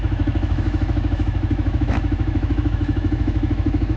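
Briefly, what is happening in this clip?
Honda CBR300R's single-cylinder engine running at a steady speed under a heavy, unchanging low rumble.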